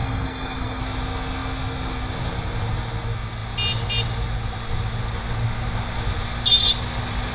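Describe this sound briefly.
Sport motorcycle riding on the road, heard through a bike-mounted action camera: a heavy wind and road rumble on the microphone with the engine note wavering up and down as the throttle changes.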